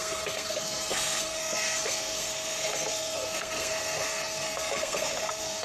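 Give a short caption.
Vacuum cleaner running with a steady whine while its hose nozzle sucks dirt and leaf debris out of an empty plastic air filter box. Bits of debris click and rattle as they are drawn up the hose.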